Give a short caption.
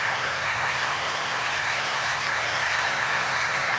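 A John Deere four-wheel-drive tractor's diesel engine running steadily under load as it pulls a field cultivator through worked ground, a low even drone under a broad rushing noise.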